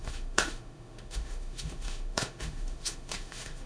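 Tarot cards being shuffled and handled: a dozen or so irregular, crisp snaps and flicks of card stock, over a low steady hum.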